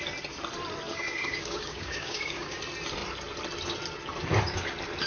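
Tap water running in a steady stream into a plastic basin of water, splashing onto the colander of blanched greens being cooled and rinsed.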